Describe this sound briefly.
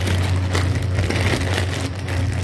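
Plastic packaging bags crinkling and rustling continuously as the wrapped parts of a toy figure are handled and opened.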